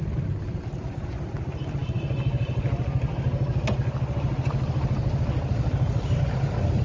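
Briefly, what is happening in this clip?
Motorcycle engine of a tricycle running steadily while riding, heard from the sidecar, with the engine pitch rising and falling now and then.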